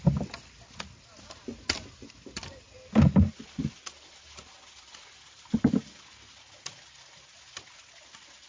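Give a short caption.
Irregular dull thuds and knocks of hand digging with a hoe in earth, with a few sharp clicks among them.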